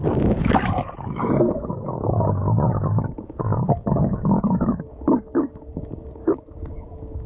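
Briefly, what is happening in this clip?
Muffled underwater sound picked up by a submerged camera.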